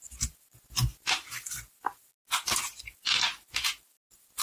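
Clear slime being pressed, folded and poked by hand: sticky clicks and wet, crackling squelches in about ten short bursts with brief silences between.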